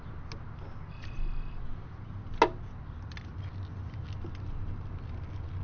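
Small sharp clicks and rattles of a plastic wiring-harness connector being worked loose from the boost control solenoid by hand, the loudest click about two seconds in, over a low steady rumble.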